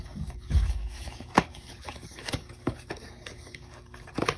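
Cardboard box and plastic wrapping being handled as a small boxed mini LED nail lamp is worked open one-handed: rustling with a low thump and several sharp clicks and taps, the loudest about one and a half seconds in.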